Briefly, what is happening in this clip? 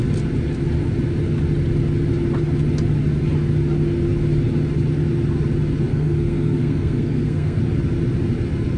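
Boeing 737-800's CFM56-7B jet engines heard from inside the cabin while the airliner taxis: a steady low rumble with a constant hum.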